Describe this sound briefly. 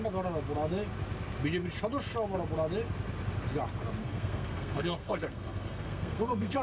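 A man talking over the steady low hum of a boat's engine running.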